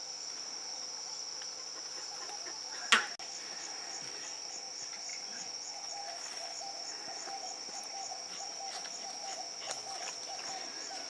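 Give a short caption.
Steady high-pitched insect chirring, like crickets, with a fainter rhythmic chirring lower in pitch.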